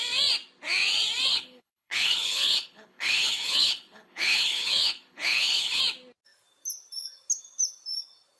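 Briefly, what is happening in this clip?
A run of animal calls.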